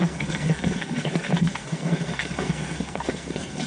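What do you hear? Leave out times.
Underwater ambience heard through a GoPro's waterproof housing.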